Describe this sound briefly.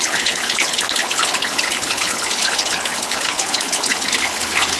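Rainwater dripping just after a shower has ended: a steady patter of many small drops over a light hiss.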